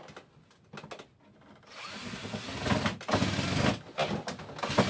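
Cordless drill driving screws into the wooden cedar tabletop to secure a loose board. A few knocks of handling come first, then the drill runs steadily for about two seconds from about two seconds in, followed by shorter bursts near the end.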